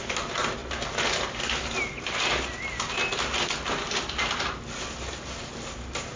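Plastic packaging of frozen plain pancake wrappers rustling and crinkling as it is handled and a wrapper is pulled out, fading over the last couple of seconds. A few short high chirps sound in the background.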